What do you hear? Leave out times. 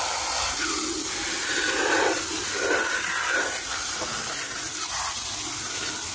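A fine jet of water spraying steadily onto mud-covered plastic toy crocodiles and artificial turf, washing the mud off. A continuous hiss, with the splash changing as the jet moves over the toys.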